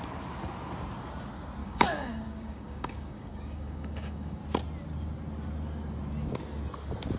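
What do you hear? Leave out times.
Tennis rally on a grass court.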